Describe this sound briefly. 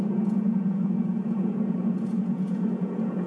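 Steady low droning hum, with fainter held tones above it.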